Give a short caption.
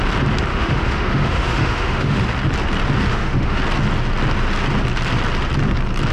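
Heavy rain beating steadily on a car's roof and windshield, heard from inside the cabin, with a low steady hum from the moving car underneath.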